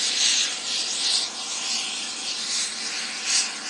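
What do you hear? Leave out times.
Jet engines of a parked business jet running steadily on the apron: a continuous high whine and rush.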